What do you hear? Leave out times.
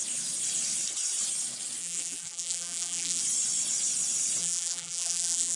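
Water running hard from a tap, rinsing shampoo out of hair.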